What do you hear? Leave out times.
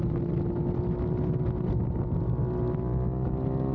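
KTM 890 Duke R's parallel-twin engine pulling hard on a race track, heard from a camera mounted on the bike with wind rush over the microphone. The engine note rises and falls with throttle.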